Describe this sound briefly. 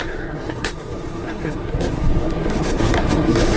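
A steady, low-pitched machine hum that slowly grows louder.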